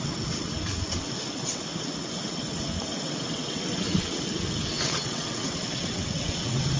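Outdoor ambience: a steady high-pitched drone of insects over a low rumble, with two short sharp knocks a little past the middle.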